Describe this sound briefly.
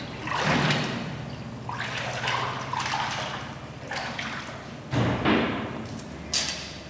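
Whey sloshing and splashing in a copper cheese vat as the curd is gathered by hand and with a cloth drawn through it, with irregular swishes and streams of running liquid.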